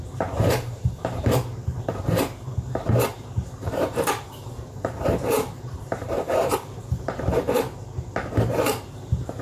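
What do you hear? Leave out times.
Kitchen knife cutting a folded sheet of fresh noodle dough into strips on a hard countertop.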